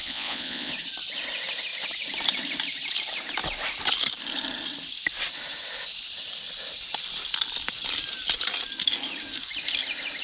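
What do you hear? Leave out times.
Steady high-pitched insect chorus, with scattered clicks and rustles of pliers working the hooks of a big topwater plug out of a landed striped bass's mouth.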